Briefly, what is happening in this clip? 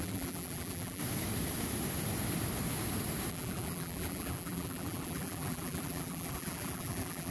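Cheakamus River waterfall: a large volume of water pouring over the falls and churning through the rocky channel below, a loud, steady, deep rush with no let-up.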